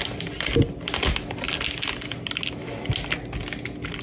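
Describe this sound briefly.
Plastic packaging crinkling and rustling as it is handled, in quick irregular crackles.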